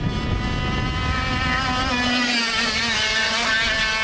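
100 cc two-stroke kart engine running at high revs as the kart passes, a high-pitched buzz whose pitch wavers and dips about halfway through as the driver lifts for the corner, then holds steady.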